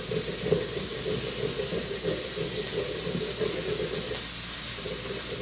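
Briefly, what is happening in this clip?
Salmon nuggets sizzling steadily in a hot frying pan with a little oil and bacon grease.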